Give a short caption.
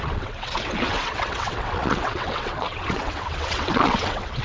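Legs in waders wading through shallow marsh water: irregular sloshing and splashing with each step, over a low rumble of wind on the microphone.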